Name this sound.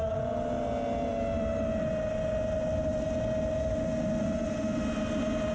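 quadcopter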